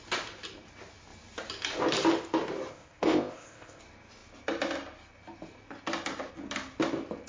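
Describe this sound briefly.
Knocking and clattering of a mini kotatsu's barred frame and heater unit being handled and fitted back together.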